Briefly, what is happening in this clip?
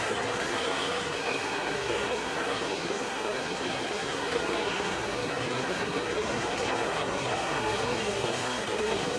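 Freight cars of a loaded potash train rolling steadily past, a continuous rumble of steel wheels on rail with thin, high squealing tones over it, as the train brakes to pull up to a stop.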